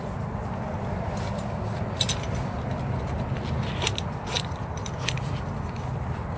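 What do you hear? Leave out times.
Cloth belt and buckle handled and adjusted at the waist: rustling with about seven brief, scattered clicks, over a steady low background rumble.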